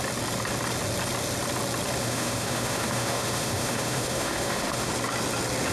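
Steady, even hiss-like running noise from a homemade high-voltage electrostatic motor, a plastic jar spinning on a pivot, with a couple of faint ticks.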